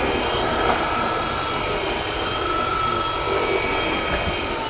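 E-flite Blade CP collective-pitch electric RC helicopter hovering low, its motors and rotor making a steady whine that shifts a little in pitch and drops slightly near the end as it comes down to land. It is running on an 11.1 V battery.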